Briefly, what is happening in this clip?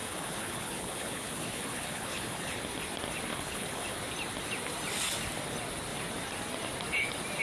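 Insects calling in the undergrowth.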